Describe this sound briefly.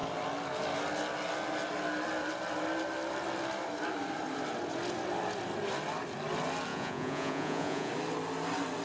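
Dirt modified race cars' V8 engines running flat out in a pack, their pitch rising and falling again and again as they accelerate down the straights and lift for the turns.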